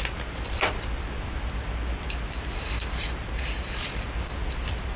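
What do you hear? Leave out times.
Screen mesh being worked into a door-screen frame by hand: light scratching and rustling.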